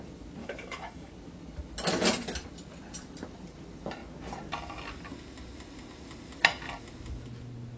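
Dishes and cutlery clinking and clattering in a kitchen: a run of short knocks and clinks, busiest about two seconds in, with one sharp clink about two thirds of the way through. A steady low hum of room tone near the end.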